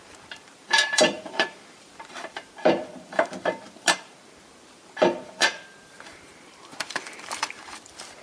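Scattered metallic clicks and knocks from hand work at the rear wheel and brake of a jacked-up SUV, a few leaving a short ringing note.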